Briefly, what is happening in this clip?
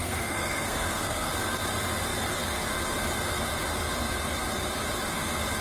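Handheld hot-air plastic welding gun running, its blower giving a steady hiss with a faint high whine.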